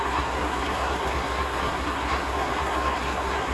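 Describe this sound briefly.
Scania LBS141's 14-litre V8 diesel engine idling steadily, a low, even rumble.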